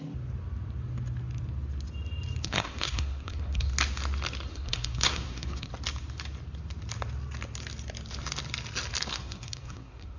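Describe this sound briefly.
Sticky slime squeezed and pulled apart by hand: wet crackling, clicking and popping in several runs.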